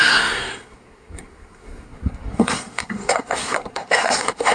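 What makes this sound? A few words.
mothball crystals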